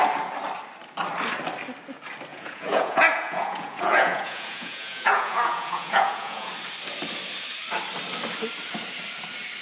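Two dogs tugging and chewing at a plastic car bumper in play, giving several short barks in the first half, with a steady hiss from about halfway through.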